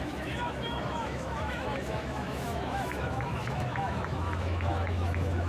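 Background chatter of many people's voices at once, with no single clear speaker, over a low steady hum that grows louder in the second half. A run of short sharp ticks comes through in the middle.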